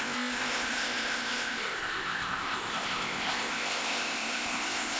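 Optimum G2.1 high-speed blender motor running loud and steady while blending a fruit smoothie. Its whine dips in pitch about two seconds in and climbs back up under a second later, then starts to sag again near the end.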